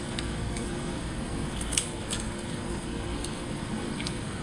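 A person chewing a mouthful of noodles, with a few faint wet mouth clicks and smacks over a steady low hum.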